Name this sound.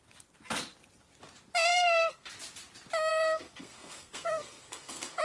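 otter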